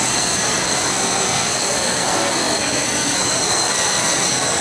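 Small electric motors and rotors of a toy coaxial RC helicopter hovering, a steady high whine of several tones over an even hiss.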